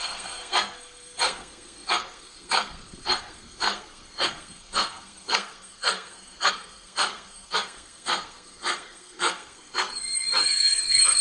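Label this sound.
model locomotive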